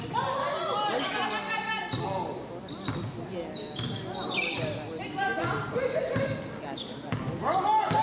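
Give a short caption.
A basketball dribbled and bouncing on a hardwood gym floor during live play, with players and coaches shouting, all echoing in a large gym.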